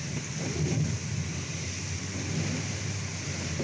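Heavy rain beating on a moving car's windscreen and roof, heard from inside the cabin, with a low rumble that swells about a second in.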